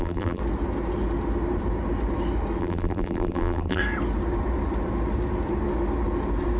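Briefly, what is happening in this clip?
Cabin noise of a Boeing 737 MAX 8 taxiing: the steady hum of its CFM LEAP-1B engines at taxi power over a low rumble from the wheels rolling on the taxiway.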